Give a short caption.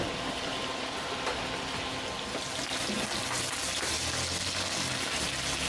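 Canned button mushrooms sizzling in melted butter in a glass frying pan.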